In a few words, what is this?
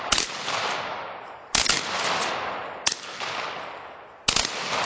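shotgun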